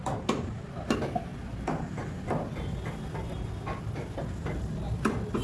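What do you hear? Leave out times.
Butcher's cleaver chopping goat meat on a wooden log chopping block.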